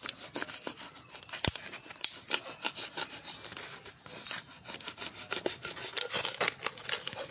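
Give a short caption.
Knife blade sawing and piercing through a plastic soft-drink bottle: a rapid run of scratching, rasping and crackling as the plastic is cut.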